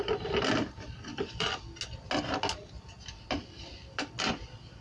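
Irregular light clicks and taps, about eight of them, the loudest near the end: a circuit board and multimeter test leads being handled on a workbench.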